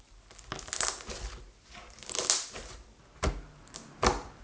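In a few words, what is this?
slime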